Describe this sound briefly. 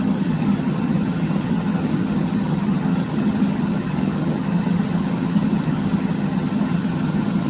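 Boeing 757-200 taxiing, heard from inside the passenger cabin: a steady low engine and airflow drone at taxi power.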